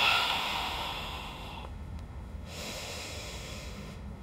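A woman breathing audibly and slowly: two long breaths of about a second and a half each, with a short pause between, and another beginning near the end.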